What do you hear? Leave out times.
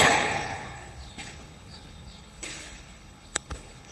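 A wooden front door being handled and opened: a few dull knocks.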